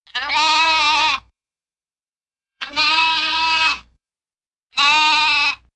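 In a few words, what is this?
sheep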